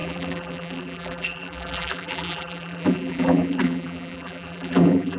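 Steel bonnet of an MG Midget being handled and shifted into place over the front end: light scraping and a few clunks, with the loudest knock about five seconds in.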